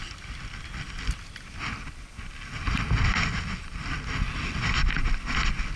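Rustling and low rumbling of wind and handling against the microphone, with a few sharp clicks and knocks in the middle and near the end, as a fishing rod and line are handled to bring in a small fish.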